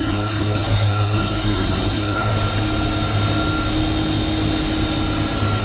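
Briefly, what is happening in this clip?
Tractor engine running steadily, heard from inside the cab: a constant low drone with a faint steady whine above it.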